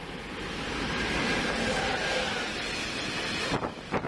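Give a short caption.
Freight train passing at speed.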